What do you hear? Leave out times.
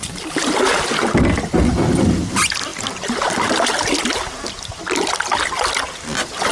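Canoe paddle strokes in lake water: irregular splashing and dripping as the paddle dips and pulls.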